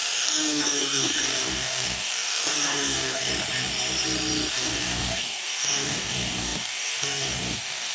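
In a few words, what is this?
angle grinder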